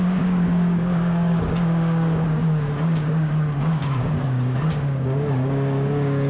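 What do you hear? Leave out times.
Mitsubishi Evo X race car's turbocharged 4B11 four-cylinder engine, heard from onboard, running hard under load, its revs rising and falling several times.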